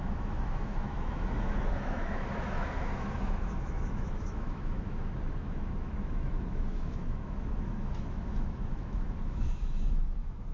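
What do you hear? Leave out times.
Steady road noise inside a moving car: a continuous low rumble of engine and tyres.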